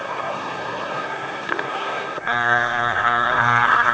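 Lake water lapping and sloshing close to a camera held at the surface. About two and a half seconds in, a steady hum with several pitches comes in suddenly and runs on under the water sound.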